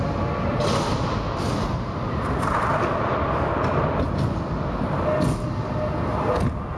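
Stunt scooter wheels rolling on a concrete skatepark floor, with several sharp knocks of the deck and wheels hitting the ramp and floor.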